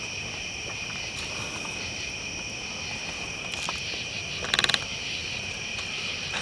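Steady chorus of crickets trilling high and continuously. A short burst of crackling pops from the bonfire comes a little under five seconds in.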